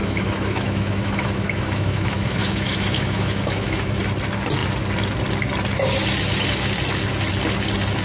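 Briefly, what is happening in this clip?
Paneer cubes shallow-frying in oil in a pan, a steady sizzle, with a few sharp clicks as more cubes are put in with a steel spoon.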